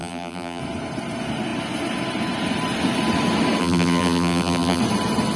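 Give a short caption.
Freight train hauled by two electric locomotives approaching and passing close by: a rumble of wheels on rail that grows steadily louder.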